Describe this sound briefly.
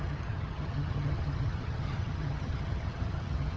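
City street traffic: vehicles running past in a continuous low rumble.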